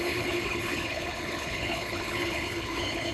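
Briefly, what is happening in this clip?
Brisbane electric suburban train running, with a steady multi-tone whine that drifts slowly in pitch over a running rumble.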